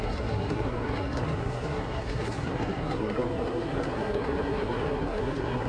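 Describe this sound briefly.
Semi truck's diesel engine running at low speed, heard from inside the cab: a steady low drone with road noise.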